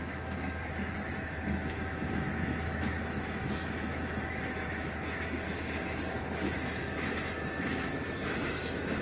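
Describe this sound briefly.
Freight train cars rolling past close by: a steady rumble of steel wheels on rail.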